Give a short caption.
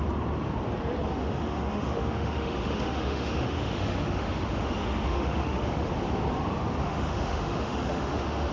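City street traffic on a wet night: a steady wash of passing vehicles and tyre noise.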